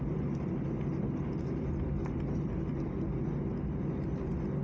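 Jet airliner cabin noise while taxiing after landing: a steady rumble with constant low hums from the engines at low power.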